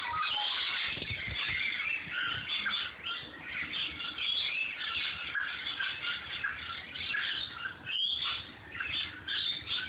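Dense chorus of small birds chirping and calling, many short calls overlapping without a break.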